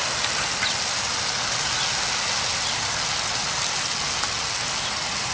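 Pork longganisa sausages bubbling in boiling water in a frying pan: a steady sizzling hiss with a few faint pops.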